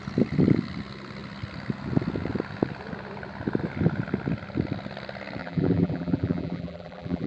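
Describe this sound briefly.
Aeronca Champ light plane's small flat-four engine and propeller at full throttle on the takeoff run.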